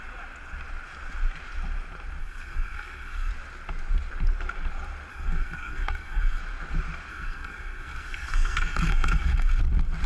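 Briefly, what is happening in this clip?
Ice hockey skate blades scraping and carving the ice, with wind rumble on a helmet-mounted camera's microphone.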